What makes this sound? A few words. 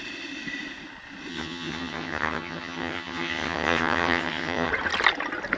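diver bubbles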